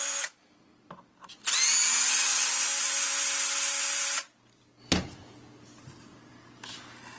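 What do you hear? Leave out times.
Cordless drill-driver backing out the steel neck-plate screws of a Telecaster-style guitar.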